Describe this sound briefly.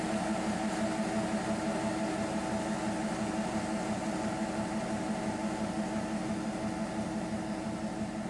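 Diesel locomotive's multi-tone horn held in one long steady blast close by.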